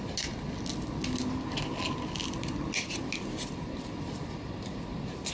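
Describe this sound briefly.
Scissors snipping in short, irregular cuts as the edges of a small blue cup-shaped piece are trimmed, with soft handling of the piece between snips.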